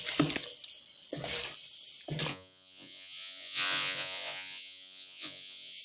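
Wooden spoon stirring thick quince purée and sugar as it cooks in a pot, with strokes about once a second over a steady high hiss.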